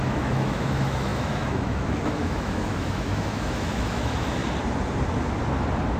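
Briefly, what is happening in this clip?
Steady road traffic noise, an even low rumble from vehicles on the street.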